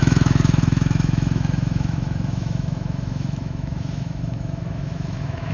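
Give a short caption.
Motor vehicles passing by, one after another, over a steady low hum.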